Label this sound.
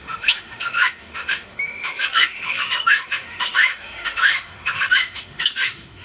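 guineafowl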